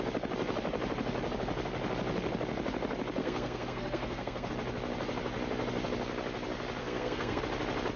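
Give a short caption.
Helicopter-style rotor sound: a fast, even chopping over a steady engine hum.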